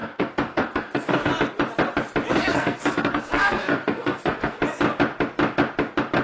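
Rapid, loud pounding on a wooden cabin door, about six blows a second, starting suddenly out of silence and keeping up without a break.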